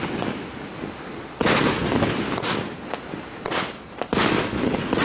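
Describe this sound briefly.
A 25-shot, 1.2-inch consumer fireworks battery (FP B358 'Big Ben') firing shot after shot.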